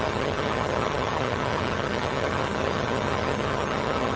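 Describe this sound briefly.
Cessna 152's four-cylinder Lycoming O-235 engine and propeller running steadily in flight, heard from inside the cockpit as a loud, constant drone with a low steady hum.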